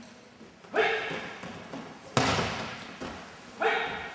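Aikido throws on tatami mats: a short shout from the attacking partner, then the loud slap of his breakfall on the mats, echoing in a large hall. The pair comes twice.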